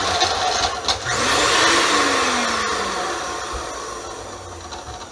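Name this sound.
blender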